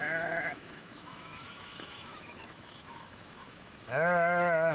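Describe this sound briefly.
Kangal sheep ewes bleating.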